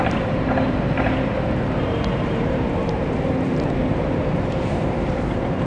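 Steady distant city traffic hum, an even wash of engine and road noise with a faint steady engine tone in it.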